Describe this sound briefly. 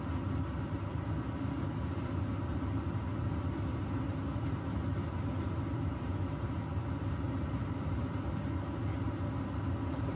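Kitchen extractor fan running with a steady low hum and rumble.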